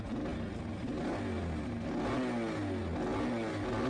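Motorcycle engine revved several times in quick succession with the throttle, its pitch rising and falling with each twist; loud.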